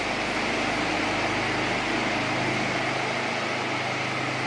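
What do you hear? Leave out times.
Small petrol engine of a ride-on power trowel running steadily, its rotating blades smoothing a fresh concrete slab to a polished finish.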